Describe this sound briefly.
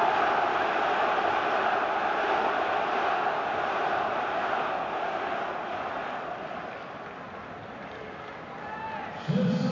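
Football stadium crowd cheering a penalty goal.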